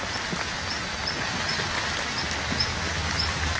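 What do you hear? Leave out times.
Outdoor ambience: a steady hiss with scattered soft rustles and patter, as rabbit kits shift about in loose soil under their mother.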